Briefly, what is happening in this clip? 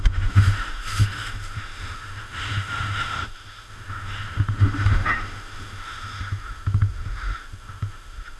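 Wind buffeting a moving helmet camera's microphone as a rider slides down a groomed ski run, with the hiss and scrape of edges on packed snow.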